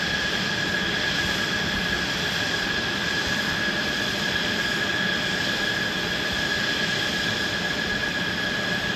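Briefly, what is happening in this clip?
Mitsubishi F-2 fighters' General Electric F110 turbofan engines idling on the ground, a steady high whine over an even rushing noise.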